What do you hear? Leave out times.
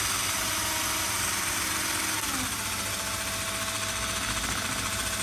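Cordless drill spinning a model truck's drive shaft through two small differential axles, a steady motor-and-gear whine.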